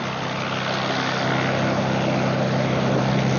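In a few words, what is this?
airplane engine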